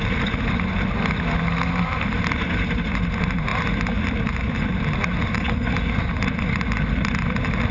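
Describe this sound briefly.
Nissan VQ35 3.5-litre V6 engine of a Chenowth off-road racing buggy running hard at racing speed on a dirt track, heard from on board over steady wind and road noise.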